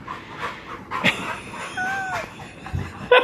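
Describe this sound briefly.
Dog panting steadily in soft rhythmic breaths.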